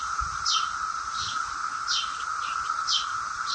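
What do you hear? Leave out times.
Brood X periodical cicadas in chorus, a steady high drone.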